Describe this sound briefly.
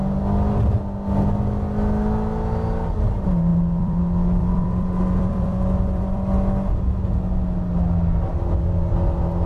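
Caterham Roadsport race car's four-cylinder engine, heard from on board while pulling hard through the gears.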